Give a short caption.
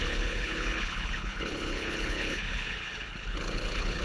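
Go-kart engine heard from the driver's seat while lapping a track: the revs climb on the straights and fall off again and again as the throttle is lifted, with a few sudden drops.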